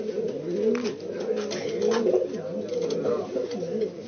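Several pigeons cooing at once, their rising-and-falling coos overlapping without pause, with a few light clicks among them.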